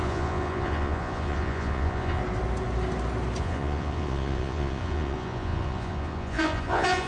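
Diesel engine of a semi-trailer truck running as it pulls past, a steady low rumble under street traffic. About six and a half seconds in, two short, loud pitched blasts sound about half a second apart.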